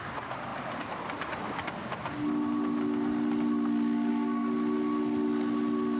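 Miniature steam locomotive running with a hiss of steam and scattered clicks, then about two seconds in its chime steam whistle sounds, a steady chord of several notes held on.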